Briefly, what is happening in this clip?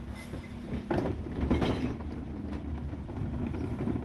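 Dennis Elite 6 refuse truck at work, its engine running under the Terberg electric bin lift tipping black wheelie bins of glass, tins and plastic into the hopper. Repeated knocks and clatter come from the bins and their contents.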